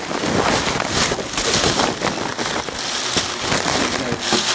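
Dense crackling and rustling noise made up of many quick sharp clicks.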